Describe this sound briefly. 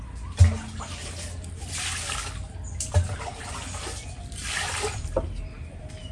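Water poured into a large clay basin in two short pours, with a couple of light knocks from handling the vessels. Birds chirp and trill now and then.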